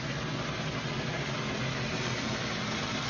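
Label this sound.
geyser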